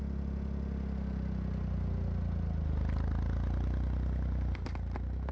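Tractor engine running steadily under load as it pulls a chain on a rotted wooden utility pole, its sound building a little from about halfway. Near the end, a handful of sharp cracks as the pole's rotted wood gives way at the base.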